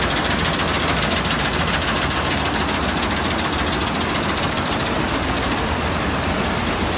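Combine harvester working through standing wheat: a steady low engine drone under a dense, fast mechanical clatter from the header and threshing gear, running at an even load.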